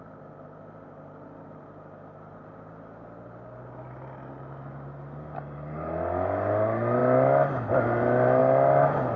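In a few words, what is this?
motorcycle engine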